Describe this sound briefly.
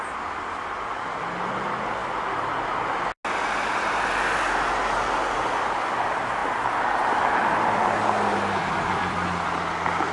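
Road traffic on a street, with a Ferrari's engine running at low revs as it drives past and pulls away.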